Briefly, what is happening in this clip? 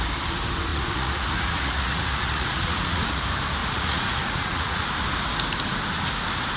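Steady outdoor street noise with traffic.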